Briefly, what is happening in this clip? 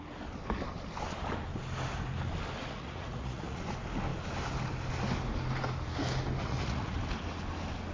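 Wind buffeting the microphone over choppy water lapping at a kayak, with a few light knocks.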